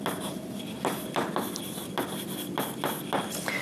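Chalk writing on a blackboard: a string of sharp, irregular taps and short strokes as words are chalked on.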